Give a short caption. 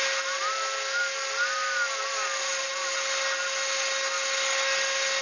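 2x72 belt grinder running with a slightly used 60-grit ceramic belt, grinding the profile of a 5160 steel knife blank. A steady motor tone under the hiss of steel on the belt, with a few short rising-and-falling whines as the blade is pressed and worked along the belt.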